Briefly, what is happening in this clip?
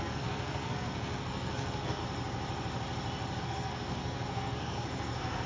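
Steady low hum of a shop air compressor and a Haas CNC mill, the mill moving its axes through a probing cycle.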